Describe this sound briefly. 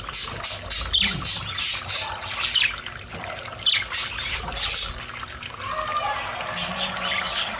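A small flock of budgerigars chirping and chattering continuously in rapid, high calls, with water splashing and trickling as they bathe in a small running fountain.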